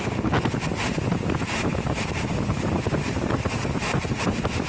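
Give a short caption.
Steady rushing wind on the microphone at the open window of a fast-moving vehicle, with the vehicle's running noise underneath.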